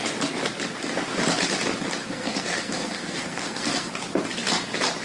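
Items being handled and stowed inside an EMT trauma bag: a stethoscope being put away, with irregular rustling and small knocks.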